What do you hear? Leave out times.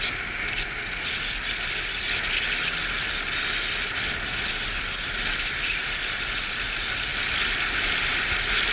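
Motorcycle on the move.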